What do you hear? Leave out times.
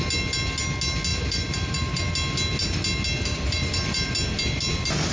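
Freight train passing: a steady heavy rumble with wheel and rail noise.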